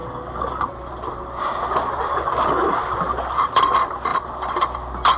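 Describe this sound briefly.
Water sloshing and splashing in a gap between shoreline rocks as freshwater drum on a stringer are handled in it, with a run of sharp splashes.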